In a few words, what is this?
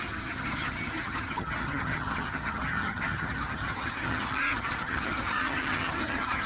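duck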